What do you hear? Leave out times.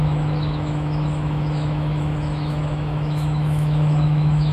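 Outdoor ambience: a steady low hum that drops out briefly now and then, with faint high chirps scattered throughout.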